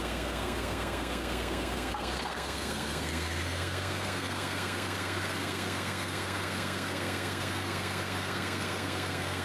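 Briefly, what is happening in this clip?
Truck-mounted borewell drilling rig's engine and air compressor running with a steady low hum.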